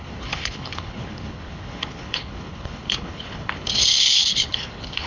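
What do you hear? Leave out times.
Vintage Ricoh Auto Half film camera being worked by hand.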